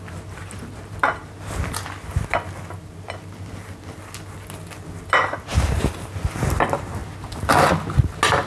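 Little gem lettuce pieces being set down by hand on a plate, a handful of separate light taps and clatters against the plate and chopping board, the sharpest about five seconds in.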